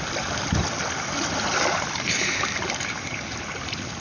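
Wood campfire burning, with faint crackling and small pops, and a soft knock a little under a second in.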